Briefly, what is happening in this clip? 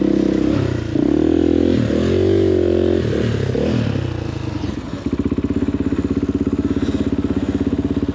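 KTM enduro motorcycle engine working under load through a rocky rut, its pitch rising and falling with repeated bursts of throttle.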